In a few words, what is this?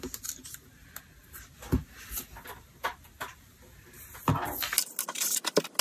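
paper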